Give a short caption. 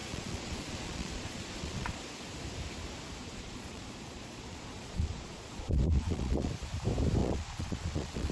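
Gusty wind buffeting the microphone in uneven low rumbles, with the trees' leaves rustling in a steady hiss.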